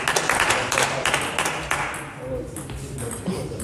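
A few people clapping in a sports hall, separate sharp claps at an uneven pace that stop about two seconds in.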